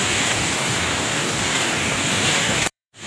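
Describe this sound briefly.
Steady rushing of fast-flowing river water below a dam's spillway.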